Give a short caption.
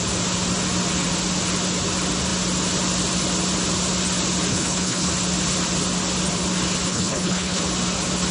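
Steady mechanical drone of a running motor or fan, with a constant low hum and an even hiss over it, unchanging throughout.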